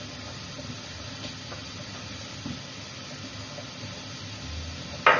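Steady hiss, then near the end two short, loud scrapes of a metal spoon stirring custard powder into milk in a small glass.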